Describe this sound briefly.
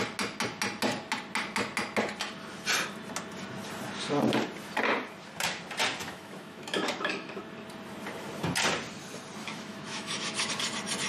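Metal scraping on the rusty pad slots of a brake caliper carrier clamped in a vise, cleaning off raised rust and metal that would make the gap too tight for the brake pads.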